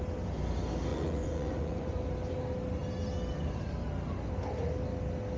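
Riverboat under way: a steady low rumble with a constant hum.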